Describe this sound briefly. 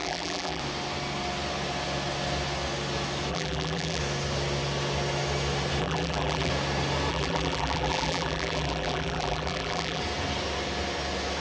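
Neato D7 and Samsung POWERbot VR9300 robot vacuums running at the same time: a steady whir of suction fans over a low, even hum.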